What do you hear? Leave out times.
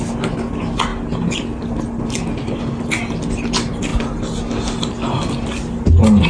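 Close-miked chewing of soft amala with egusi soup, with scattered small wet clicks from mouths and fingers in the food.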